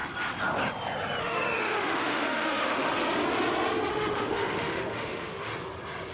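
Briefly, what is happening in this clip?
Kawasaki T-4 twin-turbofan jet trainer making a low display pass.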